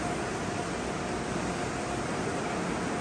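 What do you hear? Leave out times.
Tunnel car wash equipment running: a steady hiss of water jets spraying onto a car over the drone of pumps and motors, with a faint steady hum.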